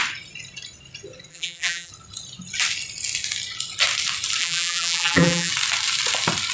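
A few light clicks, then a steady sizzling hiss that starts suddenly about three and a half seconds in as oil is poured over mustard-coated cauliflower pieces frying on a hot iron tawa.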